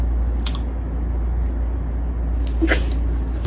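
Low steady hum of room tone with a few faint short clicks and taps.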